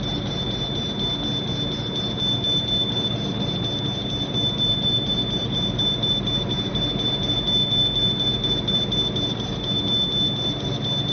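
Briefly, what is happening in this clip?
Laser cutting machine running as it punches holes in paper: a steady high-pitched whine over a lower machine hum.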